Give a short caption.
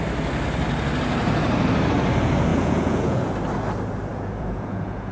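Heavy goods lorry driving past.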